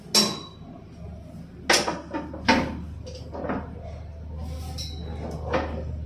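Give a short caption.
A plastic cover being fitted onto an electrical terminal enclosure: a series of sharp knocks and clicks.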